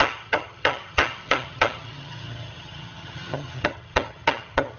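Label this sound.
mallet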